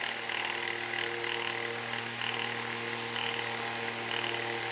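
Small clip-on electric fan running: a faint, steady hum.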